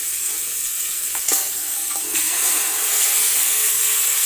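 Goat head meat sizzling as it is tipped into hot mustard oil and fried masala in an aluminium pressure cooker, a steady frying hiss that swells a little after about two and a half seconds. A single short knock comes about one and a half seconds in.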